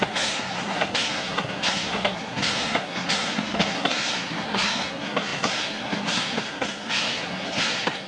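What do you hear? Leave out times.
Narrow-gauge Mallet steam tank locomotive working a train past, its exhaust chuffing in a steady rhythm.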